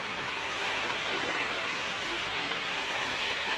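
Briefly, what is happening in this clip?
Wind rushing over the microphone of a camera on a moving motorcycle, a steady loud rush that covers everything else.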